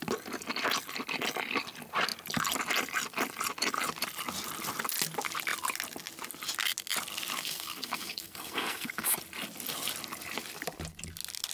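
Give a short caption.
King crab being eaten close to the microphone: crab shell cracking and crunching, meat pulled from the legs, and wet chewing.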